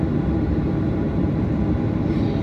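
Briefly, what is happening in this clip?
Boeing 737-800 cabin noise: its CFM56-7B jet engines running, a steady rumble with a layered hum.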